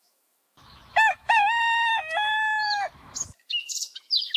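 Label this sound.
rooster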